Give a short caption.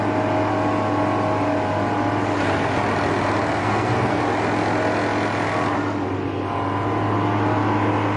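Railway track tamping machine running with a steady engine drone.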